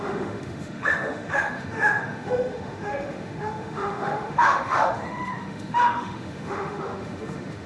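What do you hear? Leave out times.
Dogs barking in a shelter kennel block: overlapping runs of short barks and yips, with a couple of brief lulls.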